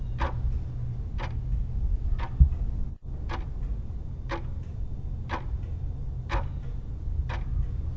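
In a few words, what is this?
clock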